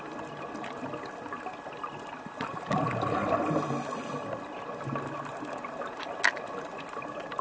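Underwater ambience recorded on a reef: a steady wash of water noise with scattered sharp clicks, one standing out about six seconds in, and a louder stretch about two and a half seconds in.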